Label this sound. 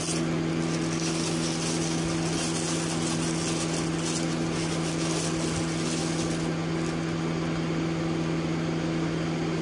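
wrapping paper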